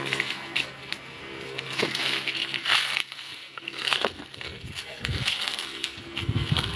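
Leaves and twigs rustling and crackling as a long bamboo pole is pushed and jabbed up through a tree's branches, over a steady low hum.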